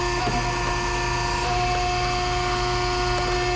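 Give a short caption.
Machinery running with a steady whine and hum, holding several fixed pitches.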